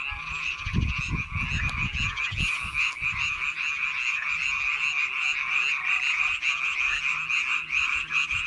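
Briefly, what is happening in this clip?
A chorus of many frogs calling together, a steady, dense, fast-pulsing trill.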